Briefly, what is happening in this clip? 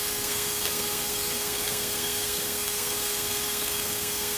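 Steady in-flight cabin noise of a Piper PA-28 light aircraft in cruise: an even hiss with a few steady hum tones underneath, unchanging in level and pitch.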